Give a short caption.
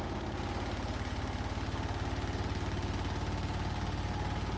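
Hotpoint NSWR843C front-loading washing machine running mid-cycle.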